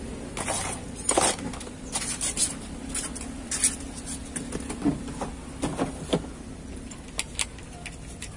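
Cardboard box and its styrofoam insert being handled and moved: a run of short scrapes and rustles, then two sharp clicks near the end.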